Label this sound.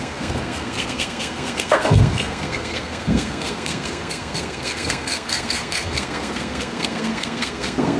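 paintbrush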